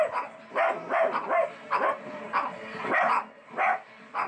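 A dog barking over and over in short, quick barks, about two or three a second.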